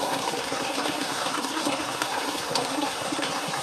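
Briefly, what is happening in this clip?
Small mountain brook babbling and trickling over rocks, a steady, unbroken flow of water.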